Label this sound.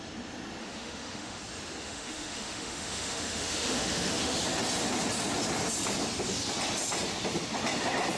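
freight train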